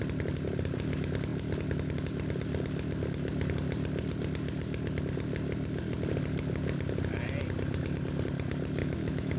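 Kioritz RMB343D brush cutter's 34cc two-stroke engine idling steadily at a slow, even idle.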